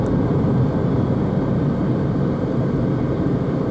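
Road and tyre noise inside the cabin of a Renault ZOE electric car slowing from about 63 to 46 km/h: a steady low rumble with no engine note.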